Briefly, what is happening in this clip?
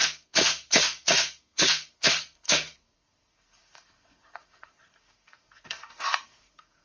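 Marushin AMT Automag gas blowback airsoft pistol firing semi-automatic, each shot a sharp crack with the slide cycling.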